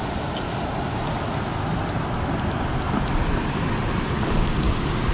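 Wind buffeting the camera microphone: an unsteady low flutter over a steady hiss.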